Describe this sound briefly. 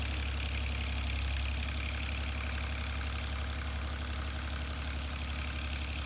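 BM Volvo 350 tractor engine running steadily at idle, powering the hydraulics of its mounted timber crane.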